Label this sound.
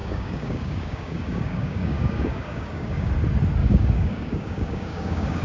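car traffic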